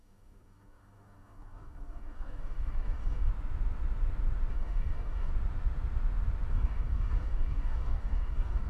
Sound effects > Objects / House appliances
ZOOM WSU-1 vs Bubblebee Windkiller windtest with fan
I am using the ZOOM H5 recorder, first with the ZOOM WSU-1 windjammer, and secondly with the Bubblebee Windkiller. The fan blows directly to the head of the microphone, which lies on a box. I first apply the low setting on the fan, followed by the high setting.
Windkiller, ZOOM